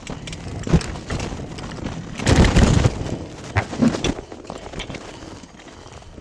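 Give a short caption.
Bicycle ridden over park paths and a wooden footbridge, with wind rumbling on the camera microphone and frequent rattling clicks and knocks from bumps.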